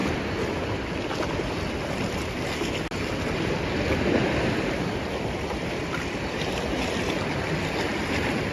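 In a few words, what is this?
waves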